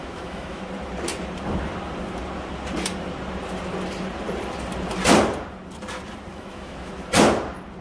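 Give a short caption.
Gunfire at an indoor range.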